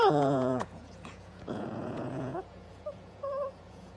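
A Cavalier King Charles spaniel vocalizing: a loud whine that slides down in pitch right at the start, then a rougher, longer moan about a second later, and a few faint short whines near the end.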